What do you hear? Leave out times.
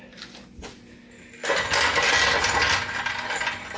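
Low-profile steel floor jack rolled across a concrete floor.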